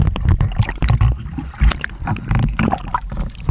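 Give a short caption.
Water splashing, sloshing and bubbling around a speargun-mounted camera in its waterproof housing, half at the surface and half underwater, with a muffled low rumble.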